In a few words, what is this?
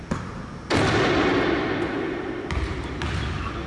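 basketball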